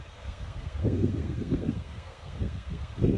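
Wind buffeting the microphone in irregular gusts, a low rumble that swells and drops from moment to moment.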